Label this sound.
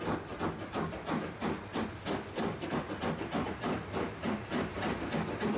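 steam locomotive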